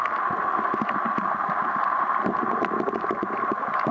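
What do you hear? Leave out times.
Underwater sound picked up by a snorkeler's camera over a coral reef: a steady muffled hiss full of scattered clicks and crackles.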